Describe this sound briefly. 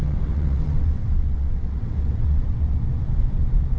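Car engine and road noise heard from inside the cabin: a steady low rumble.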